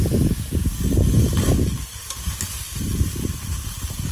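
A thick slab of raw meat sizzling and hissing on the hot grate of a small charcoal grill, just laid on to sear. Irregular low rumbling gusts, strongest in the first two seconds, sit under the sizzle.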